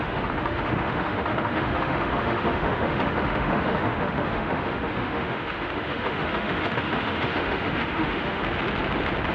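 Small hydro turbine running, a loud steady roar of rushing water and machinery.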